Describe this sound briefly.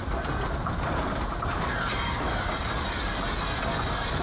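Small 0-4-0T saddle-tank steam train running, a steady rumble with irregular clicks and knocks from the wheels and cars.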